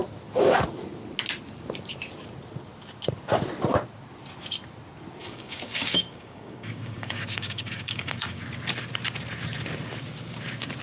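Scattered handling noises as a new metal smoothing plane is unpacked on a bench: plastic and bubble wrap rustling and crinkling, with light clicks and knocks of the plane and its parts. A low steady hum comes in a little past halfway.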